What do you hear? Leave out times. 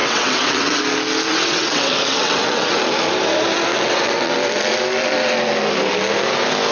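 Several dirt-track race car engines running low and steady.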